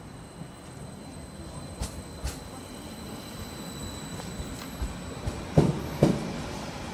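Greater Anglia Class 745 electric multiple unit rolling past at arrival speed, with steady running noise that grows louder. Its wheels knock over the track in pairs about half a second apart: a faint pair about one and a half seconds in, then a louder pair near the end as the cab passes.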